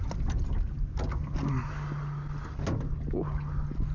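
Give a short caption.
Redfish (red drum) drumming while held by hand out of the landing net.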